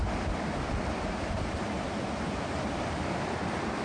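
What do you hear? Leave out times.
Steady rushing noise.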